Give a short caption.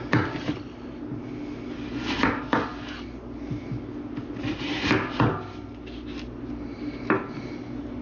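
A knife slicing through raw potatoes and knocking down onto a wooden cutting board.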